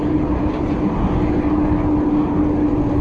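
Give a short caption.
Wind rushing over the microphone of a cyclist's camera while riding, mixed with the steady hum of motor traffic on the road alongside.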